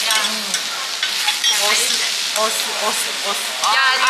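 Food frying on a hot iron teppan griddle, with a steady sizzle and the stirring and scraping of cooking on the plate. About four seconds in there is a brief, louder high-pitched sound.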